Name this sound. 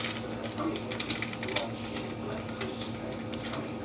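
handling noise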